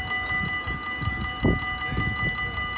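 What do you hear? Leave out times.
Railway level-crossing warning bell ringing rapidly and steadily while the barrier arms rise, with irregular low thumps underneath.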